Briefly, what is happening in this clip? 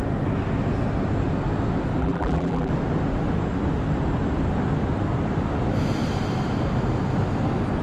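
Moscow Metro train running along a station platform.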